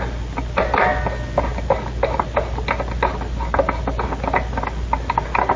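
Screwdriver turning down a terminal screw on a fire alarm pull station's terminal block to clamp a wire: a run of small, irregular metal clicks and ticks, with two sharper clicks about half a second in.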